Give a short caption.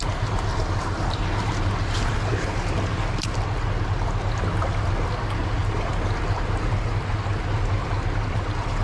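Steady rush of running stream water, with a few sharp clicks.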